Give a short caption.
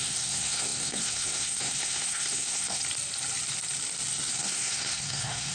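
Chopped onion frying in hot oil in a nonstick kadai: a loud, steady sizzle that starts suddenly as the onion goes in, stirred with a wooden spatula with light scrapes and taps.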